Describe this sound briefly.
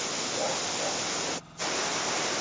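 Airbrush hissing as it sprays paint onto a wooden fishing lure. The air stops in a few short breaks.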